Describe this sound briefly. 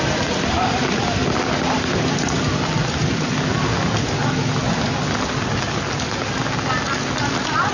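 Steady rain falling on wet city paving, an even hiss throughout.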